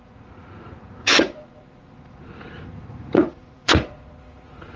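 Three short blasts of compressed air from an air nozzle into the low/reverse clutch apply passage of a 700R4 transmission case, the first about a second in and two quicker ones close together near the middle. The clutch piston is being air-checked, and the firm, solid sound is the sign of a good clutch whose piston seals hold and apply.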